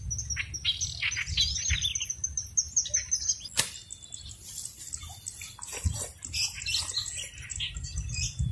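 Small birds chirping and calling, faint, with a low rumble underneath and a single click about three and a half seconds in.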